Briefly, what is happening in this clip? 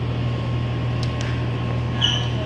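Dixie Narco BevMax DN5800 drink vending machine running: a steady low hum with a faint, thin, steady high tone.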